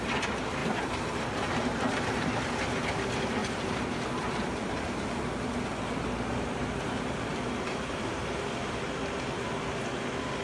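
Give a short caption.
Bobcat A770 loader's diesel engine running steadily under load while it grades gravel with a grader attachment, with a faint steady whine.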